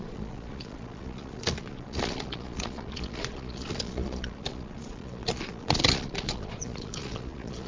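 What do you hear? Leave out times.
A person chewing Lay's potato chips close to a microphone: irregular crisp crunches throughout, with a few louder bites.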